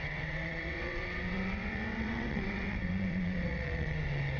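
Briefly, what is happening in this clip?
BMW S1000XR's 999 cc inline-four engine running under load, its note rising and falling several times as the throttle opens and closes through bends, with a couple of sharp drops in revs. A steady rush of wind and road noise runs underneath.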